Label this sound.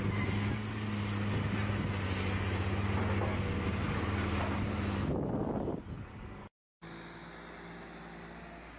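motor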